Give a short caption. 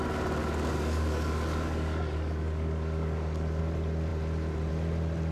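Tohatsu 18 hp two-stroke outboard motor opened up from idle as the boat gets under way: it gets suddenly louder.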